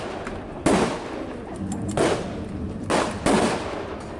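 Blank gunfire in a staged battle: four separate loud shots at uneven spacing, each a sharp crack that trails off with an echo.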